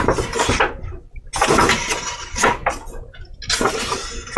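Paper rustling and light taps as a hardcover notebook is handled and its pages are turned, in several short bursts with brief pauses between them.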